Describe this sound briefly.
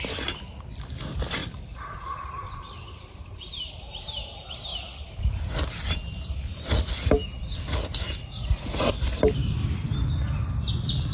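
Songbirds singing short trilled phrases several times over.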